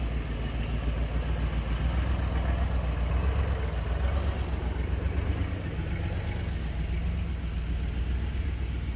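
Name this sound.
truck engine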